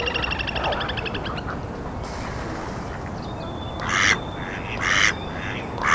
Atlantic Pond, Ballintemple, Cork, Ireland - Duck Dispute
I placed my recorder on the edge of the pond, facing the Island, and sat far enough away from it that the birds wouldn't be discouraged by my presence. The reverb is lovely on this side of the pond. There's some nice Moorhen and Egret sounds. A group of ducks had a spectacular fight. Two drakes hung around right next to the recorder afterwards and I was holding my breath hoping they wouldn't knock it in to the pond (which to my relief they didn't).
Recorded with a Roland R-07.
County Cork, Munster, Ireland, 27 April 2020